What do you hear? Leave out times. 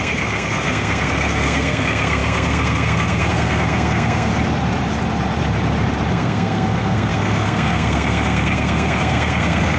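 Robur truck's engine running steadily on the road, heard from inside the cab over road noise.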